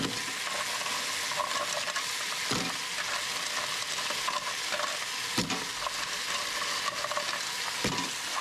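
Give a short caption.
Food frying and sizzling in a hot pan while it is stirred.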